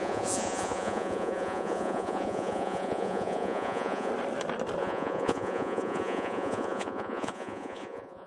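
Skateboard wheels rolling on asphalt with a steady rumble, broken by a few sharp clacks of the board, the loudest a little past halfway. The rolling fades out near the end.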